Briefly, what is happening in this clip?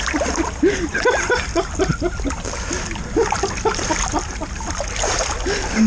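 River water splashing and gurgling around a person wading through it: a run of quick bubbly blips over a steady low rumble.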